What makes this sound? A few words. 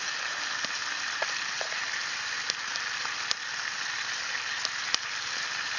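frying food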